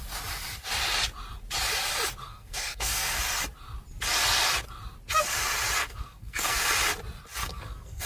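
A red latex balloon being blown up by mouth: about nine hissing puffs of breath, roughly one a second, with short pauses between them as the balloon fills. There is one brief sharp sound about halfway through.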